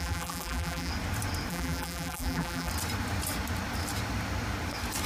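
Monitor lizard chewing a thawed baby chick: faint, irregular crunching clicks, about two a second, over a low hum.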